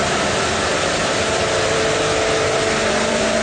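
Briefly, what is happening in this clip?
Industrial automatic rug-cleaning machines running.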